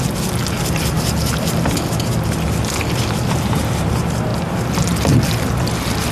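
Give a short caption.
Low steady background hum with faint scattered light ticks as granular egg cure is shaken from a bottle onto salmon egg skeins in a plastic tub.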